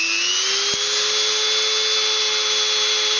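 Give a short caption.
Ryobi EHT150V rotary tool with a flexible shaft attached, running with no load.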